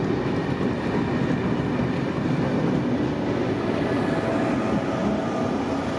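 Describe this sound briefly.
Trenitalia Rock double-deck electric multiple unit accelerating along a station platform.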